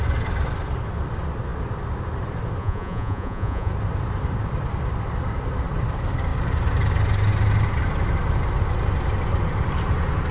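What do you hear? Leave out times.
BR Class 44 'Peak' diesel locomotive D4, with its Sulzer twelve-cylinder engine, approaching and passing with a train of coaches.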